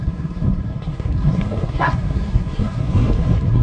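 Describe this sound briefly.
Wind blowing over the microphone.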